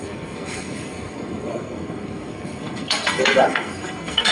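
Metal tools and a metal well pipe clinking and knocking as men work the pipe string at a deep-well head, with a quick run of sharp clinks about three seconds in and a few more near the end.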